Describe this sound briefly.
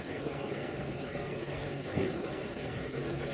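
Northern cardinal nestlings begging.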